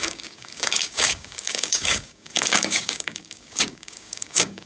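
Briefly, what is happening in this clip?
Hands squeezing, folding and stretching a large mixed slime, giving clusters of sharp crackling clicks and pops, with quieter spells in between.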